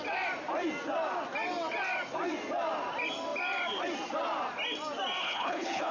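Mikoshi bearers shouting their carrying chant together, many loud, overlapping male voices calling without a break.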